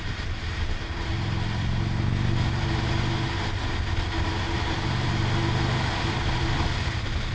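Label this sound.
motorcycle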